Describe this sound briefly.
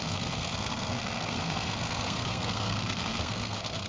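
Vehicle engines idling steadily around the drag strip's staging lanes, a constant low rumble under a hiss of background noise, with voices faintly mixed in.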